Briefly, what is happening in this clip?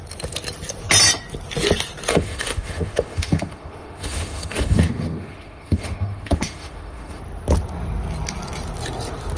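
A large kitchen knife cutting up a raw chicken on a wooden chopping block: irregular sharp knocks of the blade on the wood, a few of them loud, with quieter slicing and handling of the meat between.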